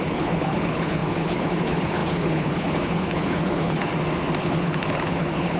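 Steady cabin drone of an Airbus A319 taxiing: engines at low power and the air-conditioning hum, with a constant low hum under an even rush of noise.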